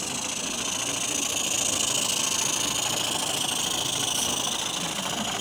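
Small live-steam model locomotive running past close by, a steady steam hiss with its running gear, swelling as it draws level and then easing off.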